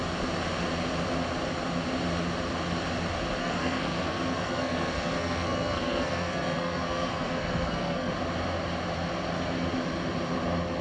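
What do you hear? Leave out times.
Airbus A400M's four TP400 turboprop engines running on the ground, their eight-bladed propellers turning, making a steady, loud drone of layered engine tones.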